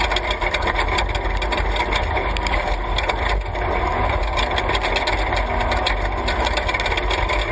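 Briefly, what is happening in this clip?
Class 3 off-road race truck driving on a dirt road, heard from inside the cab: its engine runs steadily under a constant rattle and knocking of the chassis and road noise.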